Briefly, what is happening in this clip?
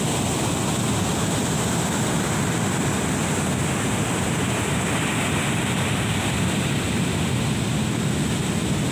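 Ocean surf breaking on a beach, a continuous wash of waves.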